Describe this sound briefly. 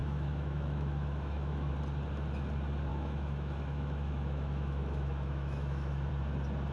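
Heritage train moving slowly, with a steady low engine drone throughout.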